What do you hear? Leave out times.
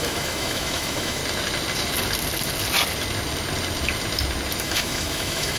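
Pork brains being put into a stainless steel pot of hot water: soft liquid sounds over a low steady background.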